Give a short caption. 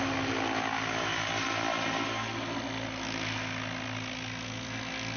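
Align T-REX 800 radio-controlled helicopter in flight: the whine and blade noise of its spinning rotors, shifting in pitch as it manoeuvres.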